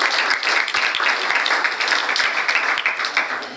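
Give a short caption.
Audience applauding.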